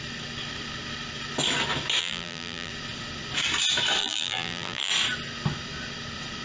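Cutlery and dishes clattering in short bursts: metal knife and fork clinking and being set down, then china plates being handled, with a denser run of clinks about three to five seconds in.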